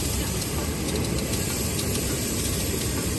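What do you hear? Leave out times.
Hot-air balloon propane burner firing close by with a steady, loud roar.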